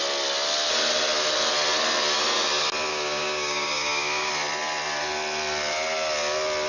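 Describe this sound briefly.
Pro stock 4x4 pickup's engine at high revs under full load, pulling a sled, its pitch wavering as it works.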